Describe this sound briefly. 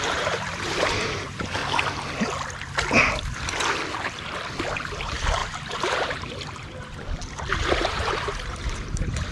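Wind rumbling on the microphone over water lapping and trickling in the shallows, with irregular scuffs and splashes as a hooked bass is pulled out of the water and handled.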